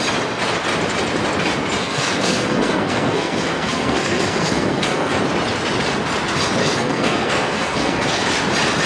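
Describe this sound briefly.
Double-stack intermodal container well cars of a freight train rolling past at speed. A steady loud rolling noise runs throughout, with the clacking of wheels over rail joints.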